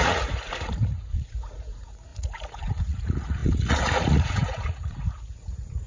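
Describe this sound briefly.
Water sloshing and splashing around a man wading waist-deep through shallow water.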